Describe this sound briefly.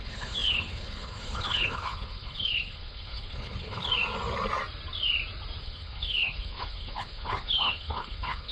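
Hand float and edging tool scraping over the wet concrete top of a wall form in short strokes.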